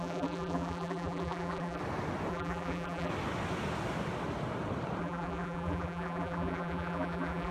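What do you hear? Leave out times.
Ocean surf breaking and washing up the beach: a steady roar.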